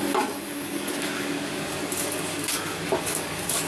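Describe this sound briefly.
Water sloshing and splashing in a plastic bucket as a small hand net is swept through it.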